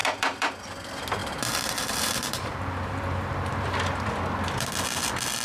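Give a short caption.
MIG welder tacking and stitch-welding steel sheet-metal patches.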